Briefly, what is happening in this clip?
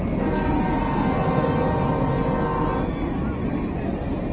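Union Pacific streamlined passenger cars rolling past at close range, with a steady rumble and clatter of wheels on rail.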